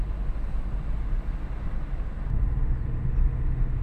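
Steady low rumble of a moving vehicle's engine and road noise, recorded while riding. The sound changes abruptly about two and a half seconds in, where the recording cuts.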